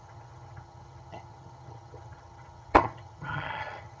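A drinking glass is set down hard on the table with one sharp knock about three seconds in. A short rasping noise follows half a second later, over a steady low room hum.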